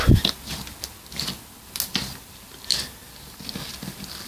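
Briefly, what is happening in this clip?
Sticky slime being squeezed and rolled between hands, giving scattered wet clicks and squelches.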